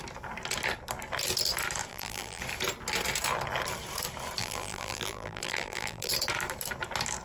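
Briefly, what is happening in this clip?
Glass marbles clicking and clattering through a wooden marble machine, circling in a wooden funnel bowl and rattling along wire tracks.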